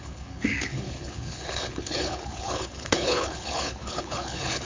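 A long metal spoon stirring and scraping a heap of ground dry ingredients into hot jaggery syrup in a metal pan, in repeated strokes. The stirring starts about half a second in, with a sharper knock of spoon on pan then and again about three seconds in.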